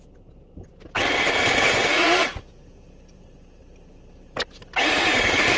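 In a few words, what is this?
hand mixer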